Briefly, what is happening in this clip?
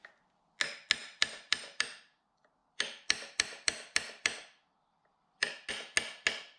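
Hammer blows on metal, tapping new bearing parts into a jet ski's mid-shaft bearing housing held in a vise.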